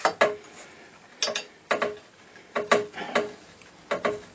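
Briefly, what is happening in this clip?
Sharp metallic clicks and clinks of screws and hand tools against the machine's metal parts as they are fitted by hand.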